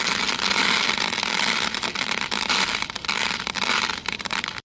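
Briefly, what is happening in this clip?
Dry rice grains sprinkled from a hand onto a cardboard disc.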